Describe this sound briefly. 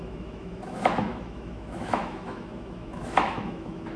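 Kitchen knife slicing potato on a plastic cutting board.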